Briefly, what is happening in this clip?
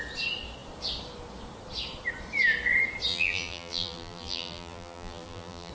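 Small birds chirping.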